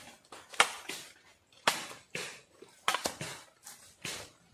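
Machete hacking at a thin wooden pole: a series of sharp chops roughly one a second, the loudest about a second in.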